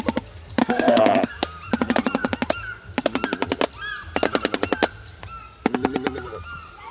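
Shoebill clattering its bill: six bursts of rapid clicks in quick succession, each under a second long, like machine-gun fire. The bird clatters with its head bowed low, a display the keeper takes for disapproval at being left alone.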